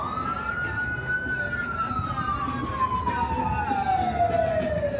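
Emergency vehicle siren on its wail setting: one long cycle that rises quickly, falls slowly over about four seconds, then starts rising again near the end.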